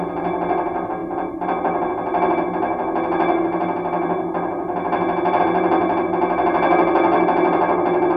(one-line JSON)
{"title": "Autobahn bridge, Köln, Deutschland - railing vibrations", "date": "2017-08-16 16:05:00", "description": "Rodenkirchner Autobahnbrücke / highway bridge, vibration in railing\n(Sony PCM D50, DIY contact mics)", "latitude": "50.90", "longitude": "6.99", "altitude": "53", "timezone": "Europe/Berlin"}